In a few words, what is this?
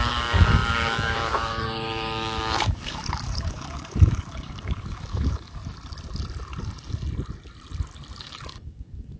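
DC motor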